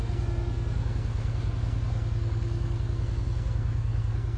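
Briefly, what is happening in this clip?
Can-Am Commander side-by-side's engine idling steadily, a low even drone that does not rev up or down.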